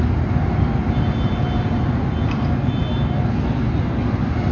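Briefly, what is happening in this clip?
Steady low rumble of idling vehicle engines and street traffic, with a few faint high squeaks over it.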